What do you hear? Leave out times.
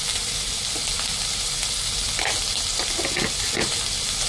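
Minced meat (keema) with ginger-garlic paste and red chili powder frying in a pan with a steady sizzle.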